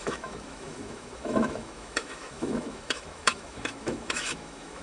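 Chopped onions sizzling in hot oil in a frying pan, with a scatter of sharp clicks and scrapes from a utensil against the pan as they are pushed around.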